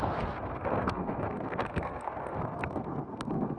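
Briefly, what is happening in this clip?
Wind buffeting the microphone over a dense, steady rushing noise, with many scattered sharp ticks throughout.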